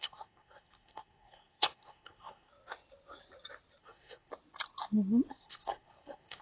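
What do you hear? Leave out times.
A person chewing a mouthful of fermented-fish (pla daek) salad close to the microphone: many soft, wet mouth clicks and smacks.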